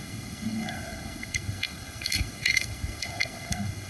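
A handful of light clicks and taps as a small toy mail truck is handled and turned over in the fingers, the sharpest a little past halfway.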